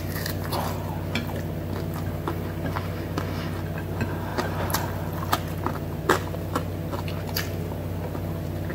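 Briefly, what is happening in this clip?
A person chewing and crunching crisp lettuce and food close to the microphone, in scattered clusters of crunches.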